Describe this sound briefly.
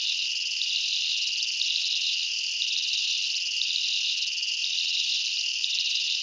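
Insect chorus.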